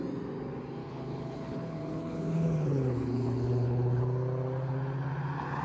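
Road vehicles: an engine running with a steady low hum that drops in pitch about two and a half seconds in, then a car passing close by near the end with rising tyre noise.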